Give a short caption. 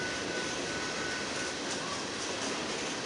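Freight cars of a Union Pacific manifest train rolling past: a steady rumble and rattle of steel wheels on rail, with clickety-clack over the joints.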